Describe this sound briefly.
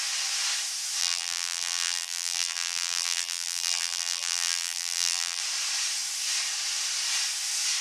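CO2 dry-ice jet cleaner's nozzles blasting a loud, continuous hiss onto a tray of driver IC chips.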